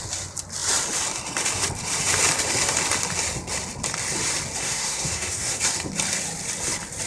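Heavy rain beating steadily on the car's windshield and roof, heard from inside the cabin while driving, over a low hum of engine and tyres on the wet road.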